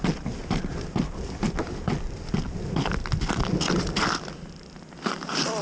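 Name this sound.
handling noise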